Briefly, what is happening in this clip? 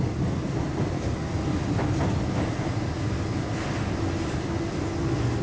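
Busan Metro Line 1 1000-series subway train heard from inside the car.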